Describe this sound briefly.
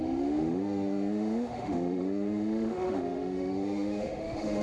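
Dirt bike engine heard from the rider's own bike, accelerating hard.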